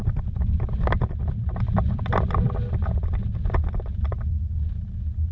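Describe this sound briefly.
Inside the cabin of a vehicle driven fast on a rough dirt road: a steady low rumble of engine and tyres, broken by frequent short knocks and rattles as it hits bumps.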